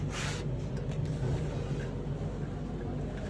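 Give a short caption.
Hands scraping and shuffling sugar drops and powder in a metal tray and across a dusted sheet.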